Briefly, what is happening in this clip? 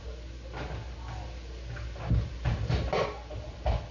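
Kitchen clatter: a series of sharp knocks and bumps, about eight in all.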